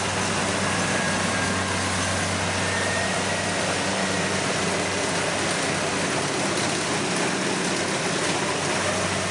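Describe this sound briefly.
Kubota DC70 combine harvester's diesel engine running steadily under load while it cuts and threshes rice, an even drone with no change in speed. Faint high tones come and go over it.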